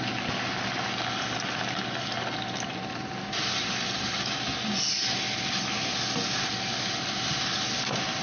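Food sizzling as it fries in a pan on the stove, with a louder surge of sizzling about five seconds in and a short click near the end.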